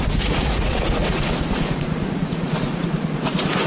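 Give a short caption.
Rustling and scattered scuffs of fabric and gear as a hiker packs his shell jacket into his backpack.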